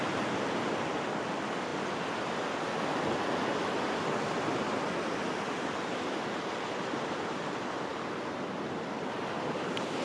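Steady wash of surf breaking on a sandy beach, a continuous, gently surging rush of noise.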